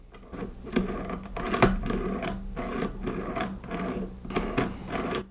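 Remington 700 SPS Tactical bolt action being worked back and forth by hand. The bolt slides and clicks repeatedly, with one sharp click about two seconds in. The action sounds a little gritty.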